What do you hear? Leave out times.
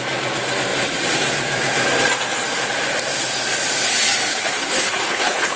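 Two Colas Rail Class 56 diesel locomotives hauling a long freight train of covered steel wagons past.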